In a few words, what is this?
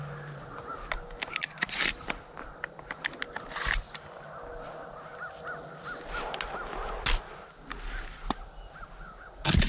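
shotgun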